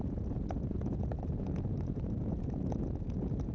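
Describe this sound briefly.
Wind buffeting a motorcycle-mounted camera's microphone at highway speed in heavy rain.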